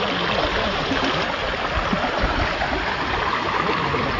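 Shallow stream flowing over a stony bed: a steady rush and ripple of water.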